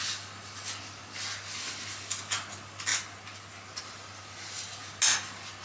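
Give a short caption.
Soft rustling and small light clinks, such as a dog's harness and leash fittings make as the dog is held.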